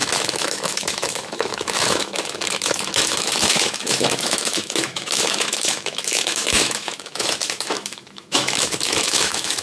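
Thin clear plastic packaging bag crinkling and rustling as hands tear it open at the cardboard header, with a short pause a little after eight seconds.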